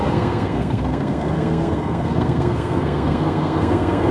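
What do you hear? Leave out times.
Motorcycle riding at low speed through town: its engine note steps up and down over wind and road noise.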